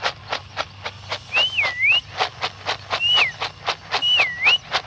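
A person whistling to call a horse: three whistles, two that swoop down and back up and a short falling one between them. A rapid, even ticking runs underneath throughout.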